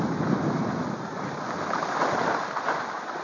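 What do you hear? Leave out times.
Skis sliding and scraping over packed snow, mixed with wind on the microphone.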